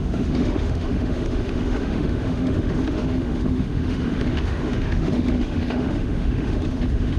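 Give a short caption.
Mountain bike descending a leaf-covered dirt singletrack: a steady rush of tyres and wind noise with a constant low hum.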